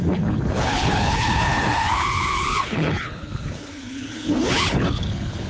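Brushless motors of a 6S FPV quadcopter whining and changing pitch with the throttle, over wind rumble on the onboard camera mic. The whine falls away about two and a half seconds in as the throttle drops during a roll, then climbs sharply about four and a half seconds in as the throttle is punched to recover.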